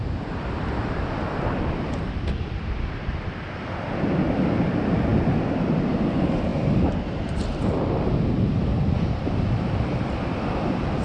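Ocean surf washing onto the beach, mixed with wind rumbling on the microphone; the noise swells louder about a third of the way in.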